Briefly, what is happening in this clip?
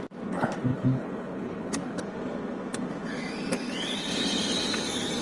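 Fully automatic bean-to-cup coffee machine starting a latte macchiato: a few clicks as a ceramic cup is set on the drip grate and the touchscreen is worked.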